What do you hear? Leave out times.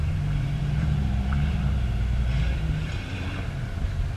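Lifted Jeep Cherokee XJ rock crawler's engine under low-speed load crawling over rocks, its pitch rising and falling several times as the throttle is worked.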